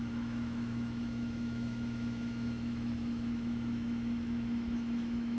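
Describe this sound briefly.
A steady low hum.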